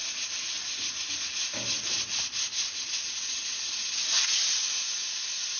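Aluminium stovetop pressure cooker whistling: steam hissing out under its weight valve, fluttering, and loudest about four seconds in. Each such whistle marks a pressure release while the mutton cooks, counted towards about ten to twelve.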